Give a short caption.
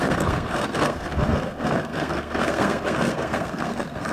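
Shredded wood mulch pouring out of a plastic bag onto a fabric landscape tarp, with the bag's plastic crinkling.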